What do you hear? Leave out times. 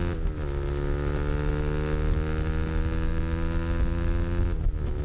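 Honda CBR150R single-cylinder engine through an NJT Racing tri-oval exhaust with the DB killer removed, accelerating up through the gears. The pitch climbs in each gear and drops at about five upshifts.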